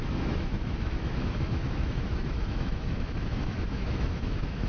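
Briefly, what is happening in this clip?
Wind rushing over a helmet-mounted microphone on a scooter riding at speed, a steady, loud, low rumble with the engine and tyre noise buried underneath.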